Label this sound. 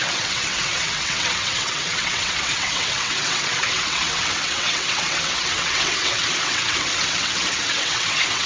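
running water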